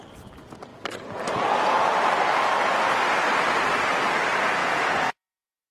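A few sharp tennis ball strikes in a rally, then an arena crowd breaks into loud applause and cheering that holds steady. About five seconds in, the sound cuts off abruptly to dead silence as the broadcast feed drops out.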